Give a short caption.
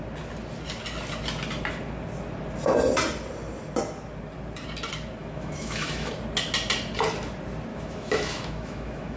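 Kitchen bowls and utensils being handled.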